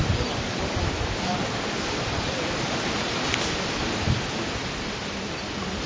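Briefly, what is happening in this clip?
Steady outdoor background noise, an even hiss, with a few faint clicks.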